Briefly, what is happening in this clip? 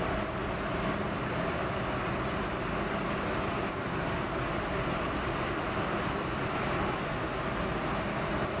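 MTR M-Train (Metro-Cammell EMU) running steadily, heard from inside the passenger car: a constant, loud rumble of wheels on rail and running gear, with a faint steady hum.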